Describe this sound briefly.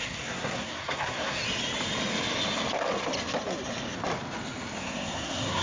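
Radio-controlled monster trucks racing on concrete, their electric motors and gears whining and rising and falling in pitch as they speed up and slow down. Several sharp knocks are heard as they hit the ramps and obstacles.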